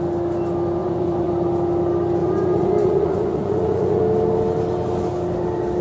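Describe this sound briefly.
2007 New Flyer DE40LF diesel-electric hybrid bus running, its Cummins ISL diesel drone under a steady whine from the Allison EP40 hybrid drive.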